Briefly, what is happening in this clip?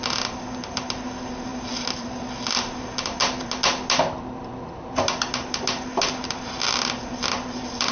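MIG welder arc crackling and popping unevenly as a steel subframe connector is welded to the car's underside.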